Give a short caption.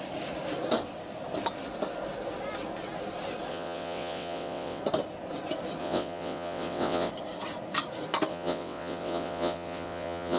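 Noodles sizzling as they are stir-fried in a large steel wok, with frequent sharp clanks and scrapes of a steel ladle and spatula against the wok.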